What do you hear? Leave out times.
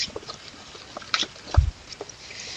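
Metal spoon stirring thick, porridge-like filling plaster in a bowl.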